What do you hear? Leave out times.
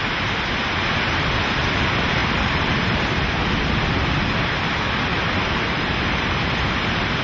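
Hurricane-force wind and wind-driven heavy rain, a loud, steady rush of noise that never lets up.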